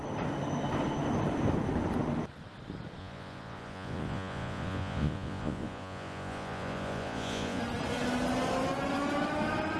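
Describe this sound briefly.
Vintage electric trams running on wet street rails: steady motor hum with wheel clicks over the rail joints.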